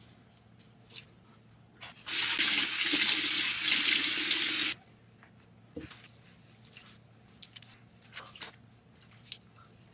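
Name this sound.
water tap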